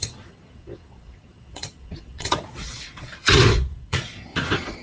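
Scattered clicks from a computer mouse and keyboard, about seven separate taps, the loudest a little past the middle.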